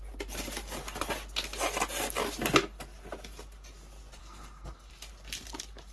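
Packaging being handled: rustling with irregular light taps and knocks, busy for the first three seconds, then only a few scattered taps.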